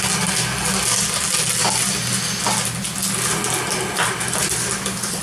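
A small plastic bag of cheburashka lead sinkers being handled: faint rustling of the bag with a few short clicks as the lead weights knock together, over a low steady hum.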